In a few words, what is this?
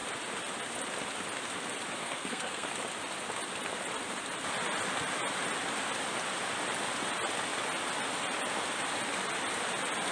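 rain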